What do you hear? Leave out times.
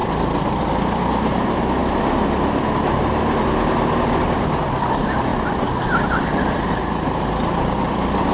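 Go-kart driving at speed around an indoor track, heard from a camera mounted on the kart: a loud, steady drone with slight shifts in pitch through the corners.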